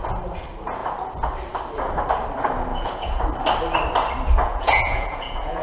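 Table tennis balls clicking off paddles and tables in quick, irregular succession as several rallies are played in the hall.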